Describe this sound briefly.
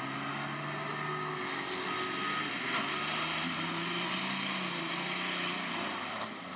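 Cummins diesel engines of Dodge mega trucks working hard under throttle, pitch climbing and dipping several times.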